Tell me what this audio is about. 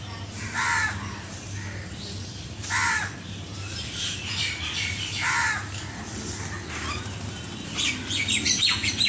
Birds of Bengal
west bengal's morning birds like indian myna & crow.
birds, crow, indian, myna, westbengal